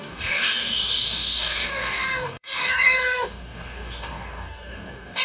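A cat meowing three times: a long drawn-out meow, a shorter one after about a second's pause, and a brief third one near the end.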